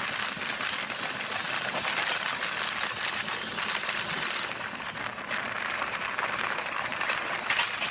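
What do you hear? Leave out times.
Steady rushing noise of a passenger train running along the line, heard from on board.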